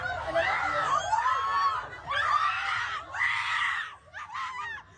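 Teenagers screaming and shouting in repeated high-pitched bursts during a street brawl, heard through a phone's video recording.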